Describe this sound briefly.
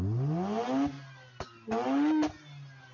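Mazda RX-8's two-rotor Renesis rotary engine through a Fujitsubo stainless catback exhaust, heard at the tailpipe: idling.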